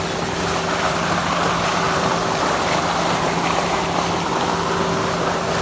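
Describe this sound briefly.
Steady low machine hum under an even outdoor hiss.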